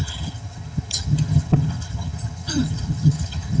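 Handheld microphone being handled and passed to a reporter: scattered soft knocks and clicks over quiet room tone, with one sharper click a little before halfway.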